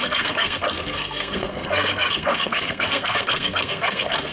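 Wire whisk stirring thick cornmeal porridge in a metal pot: a fast run of scraping strokes against the pot, easing off briefly about one and a half seconds in.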